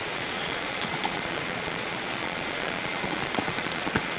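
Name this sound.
keyboard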